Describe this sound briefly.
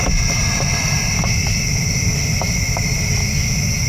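Steady chorus of night-calling insects, a continuous high trill at two pitches over a low steady rumble.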